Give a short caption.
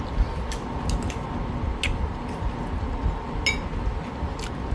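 Metal spoon clinking and scraping against a ceramic dish while scooping fried rice: a series of scattered sharp clinks, some ringing briefly.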